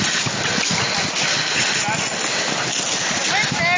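Several horses' hooves clip-clopping in an irregular patter as mounted riders move off, with a few short high rising calls near the end.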